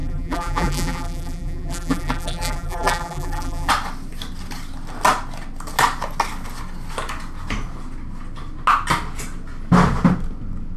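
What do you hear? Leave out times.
Irregular clicks, taps and light rustling as a trading-card box is opened and hard clear plastic card cases are handled.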